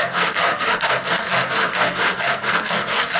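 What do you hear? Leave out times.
A hacksaw cutting through a brass tube held in a vise, in quick, even back-and-forth strokes.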